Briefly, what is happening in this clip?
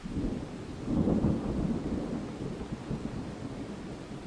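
A long rolling rumble of thunder over steady rain.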